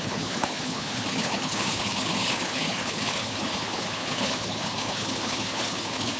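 Water washing along the hull of a sailing kayak trimaran moving slowly, a steady rush with a low steady hum under it and a single click under half a second in.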